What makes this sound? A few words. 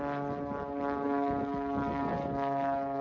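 propeller airplane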